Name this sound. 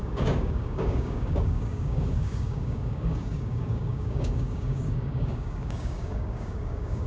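train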